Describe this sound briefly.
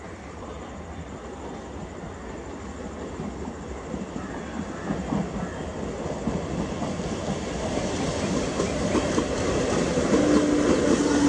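A diesel-hauled train running on the rails with wheel clatter, growing steadily louder as it comes closer.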